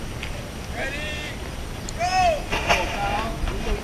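Distant people calling out in short, high shouts twice, with a few sharp knocks about three seconds in.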